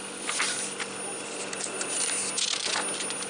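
Glossy catalogue pages rustling as they are turned by hand, in two short rustles. Under them runs a steady, thin, high-pitched whine, a recording glitch.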